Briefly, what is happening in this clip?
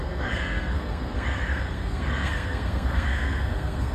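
A crow cawing off-screen.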